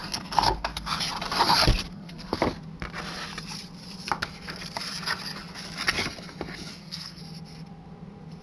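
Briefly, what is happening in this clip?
Cardboard laptop box and its paper packaging being handled and unpacked: irregular scraping, rustling and light knocks, over a steady low hum.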